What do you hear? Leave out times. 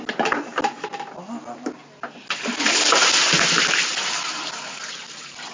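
Water knocking and sloshing in a red plastic bucket as it is picked up and lifted.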